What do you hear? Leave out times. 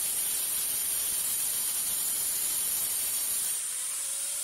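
A high-speed electric power tool grinding into a concrete wall, a loud, steady high whine over harsh grinding noise.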